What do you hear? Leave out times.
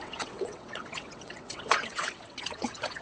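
Water trickling and splashing in small irregular bursts beside a kayak as a hooked smallmouth bass is played up to the boat.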